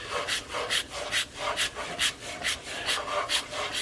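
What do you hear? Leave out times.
Sewer inspection camera on its push cable being fed steadily down a 4-inch plastic sewer line.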